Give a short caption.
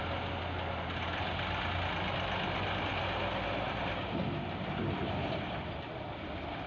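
Massey Ferguson tractor's diesel engine running steadily while its trolley tips out a load of soil.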